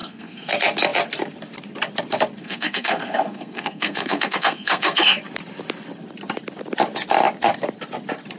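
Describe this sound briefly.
Clicks, knocks and brief whirs of a cordless drill-driver screwing a metal hinge onto a pine frame.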